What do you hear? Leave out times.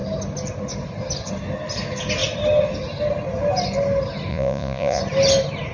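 Birds chirping repeatedly.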